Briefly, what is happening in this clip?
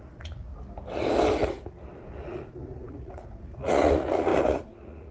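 A person slurping instant cheese ramen noodles off a fork.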